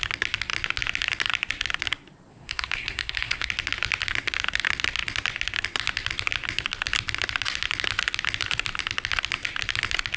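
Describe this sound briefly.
Fast continuous typing on an AS65 prototype 65% mechanical keyboard with lubed Aniya R2 switches and GMK Wasabi keycaps, giving a dense stream of keystroke clacks.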